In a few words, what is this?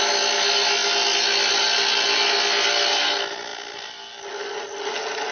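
hole saw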